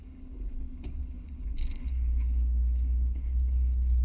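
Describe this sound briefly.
Mercedes-Benz G320 crawling over rocks off-road: a low engine rumble that swells and eases with the throttle.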